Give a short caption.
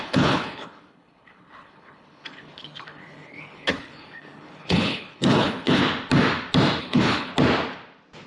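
Hand hammer striking a copper boat nail and rove to set a copper rivet through oak framing. It comes as two short bursts of blows.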